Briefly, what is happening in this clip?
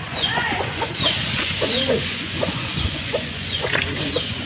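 Chickens clucking repeatedly, with short high peeping calls among the clucks.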